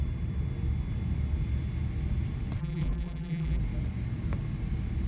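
Steady low rumble of an airliner cabin as the jet taxis after landing: engine and airframe noise heard from inside the cabin, with a few faint clicks in the second half.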